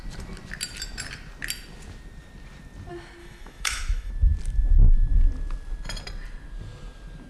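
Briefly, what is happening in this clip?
Scattered small clinks and clicks.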